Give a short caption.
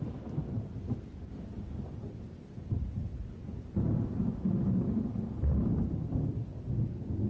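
Thunderstorm: rolling thunder over steady rain.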